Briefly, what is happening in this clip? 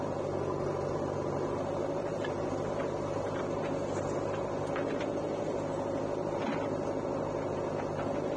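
Diesel engines of a JCB backhoe loader and nearby tractors running at a steady drone while the backhoe loads soil into a trolley.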